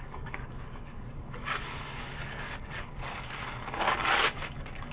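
Wax paper being pulled off its roll and torn from the box, in two rustling, ripping bursts: one about two seconds in and a louder one about four seconds in.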